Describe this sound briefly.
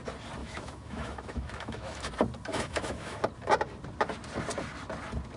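Rustling and rubbing of custom-cut windshield and side-window sun screens being handled and pressed into place against the glass, with irregular small knocks and clicks.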